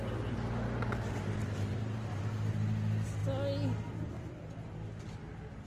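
A motor vehicle's engine running close by in street traffic, a steady low drone that fades away about three and a half seconds in, with passers-by voices in the background.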